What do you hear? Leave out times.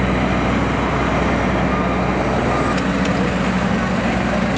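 Steady airport apron noise: aircraft and ground-equipment engines running, with voices in the background.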